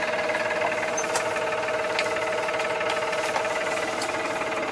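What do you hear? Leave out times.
Massey Ferguson 2220 tractor's engine running steadily, heard from inside the cab while it pulls a rear-mounted mower through grass.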